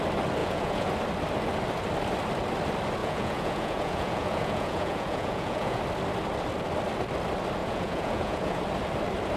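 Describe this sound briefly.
Heavy rain pouring down, a steady, even hiss that does not let up.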